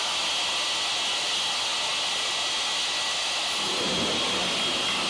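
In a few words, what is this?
hiss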